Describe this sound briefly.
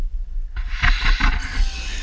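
Traxxas E-Revo electric RC truck on a 3S battery driving close by over loose gravel.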